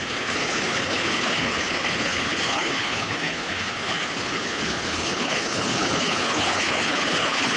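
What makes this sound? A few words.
ocean waves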